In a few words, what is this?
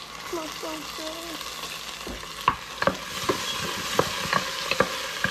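frying onions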